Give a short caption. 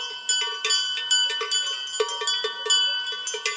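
Several cowbells on livestock clanking irregularly and without pause, their rings at different pitches overlapping.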